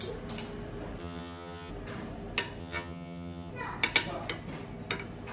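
Metal serving spoons clinking against stainless steel serving dishes as they are set into the salads: a series of sharp clinks in the second half, loudest about four seconds in. Underneath, a steady hum from a running dishwasher and oven.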